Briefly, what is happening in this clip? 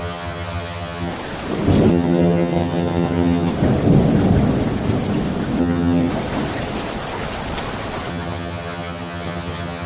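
Thunderstorm: steady hiss of rain.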